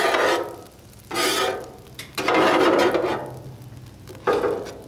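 Metal spatulas scraping across a steel flat-top griddle while tossing fried rice with pork belly: four scraping strokes, the third the longest.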